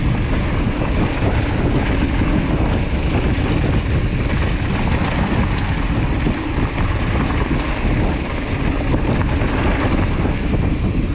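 Steady wind buffeting the camera microphone at speed, over the rumble of mountain bike tyres rolling fast down a dirt singletrack.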